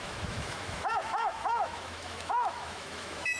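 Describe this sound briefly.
Swimmers splashing through a freestyle race with spectators along the pool, a steady wash of noise.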